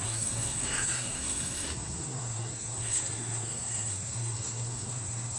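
A short hiss of WD-40 sprayed from a pump-up air sprayer, lasting about a second and a half, over a steady high-pitched trill and a low hum.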